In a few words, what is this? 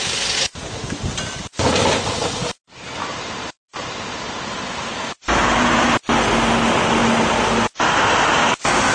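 traffic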